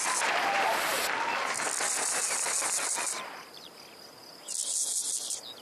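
Crickets chirping in fast, high pulsing trains, three bursts of about a second each, over a steady rushing noise that stops abruptly about three and a half seconds in. The audio cuts off just before the end.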